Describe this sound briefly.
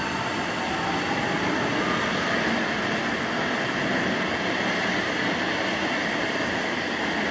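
Ottawa O-Train Confederation Line light-rail trains (Alstom Citadis Spirit) in the station.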